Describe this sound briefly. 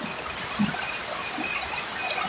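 Steady rain falling on garden plants and wet ground, with scattered drops ticking and splattering.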